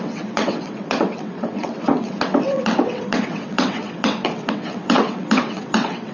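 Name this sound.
spoon and bowl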